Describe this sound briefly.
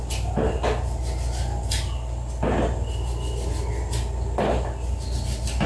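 Kitchen knife cutting a vegetable held in the hand.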